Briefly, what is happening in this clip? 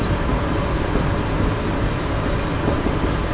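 Marker writing on a whiteboard: a run of faint, short pen strokes.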